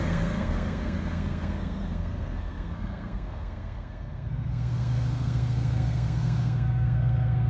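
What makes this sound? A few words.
diesel train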